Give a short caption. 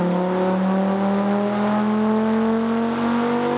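Dodge Viper's 8.4-litre V10 with a full catted Belanger exhaust, running on a Dynojet chassis dyno. It runs steady in gear.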